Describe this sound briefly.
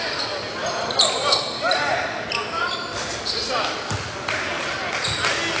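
Basketball game in a large gym: a ball bouncing on the hardwood floor again and again, with players' voices calling out, all echoing in the hall.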